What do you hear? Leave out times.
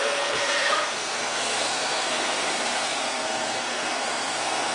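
Haas VF-3 vertical machining center running.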